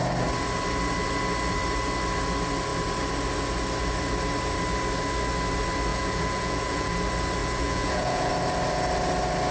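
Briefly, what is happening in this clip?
Milling machine running with a steady whine while cutting the RMR optic pocket into a Glock 34 slide.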